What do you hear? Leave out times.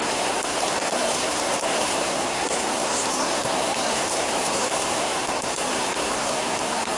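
Woodland outdoor ambience: a steady faint hiss with scattered small clicks and tiny high blips.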